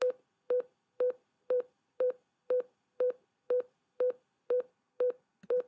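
Final Cut Pro's unrendered-audio beep: short beeps at one steady pitch, two a second, played in place of the clip's sound. It signals that the iPhone 4 clip's 44.1 kHz audio does not match the 48 kHz sequence settings and cannot play without rendering.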